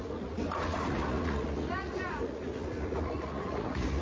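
Bowling alley din: a steady low rumble of balls rolling down the lanes under background voices. A louder burst of noise comes about a second in, a short rising-and-falling voice call about two seconds in, and a sharp knock at the very end.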